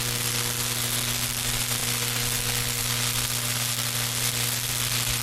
Soundscapes > Other
Acoustic Emissions from Corona Discharge in a Power Substation (500 kV - 60 Hz) - Recording date: May 13, 2025 - 15:00. - Recorder: Zoom, model H1N - Barreiras, State of Bahia, Brazil Citation: ARAUJO, R. L., Corona Discharge in a 500 kV Power Substation. Barreiras, Brazil.
60Hz, Corona, Discharge, Electric, Field, High, Power, Substation, Voltage